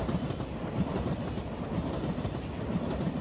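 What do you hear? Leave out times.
JR Shikoku 2700 series diesel limited-express train passing close by.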